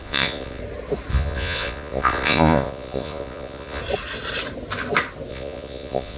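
Hands handling small plastic parts and tools on a stone worktop: scattered light clicks and taps, with one louder knock about two seconds in.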